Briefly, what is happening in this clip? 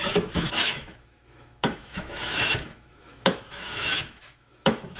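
Metal bench plane shaving a cherry board, flattening its twisted face: short rasping strokes come in quick runs.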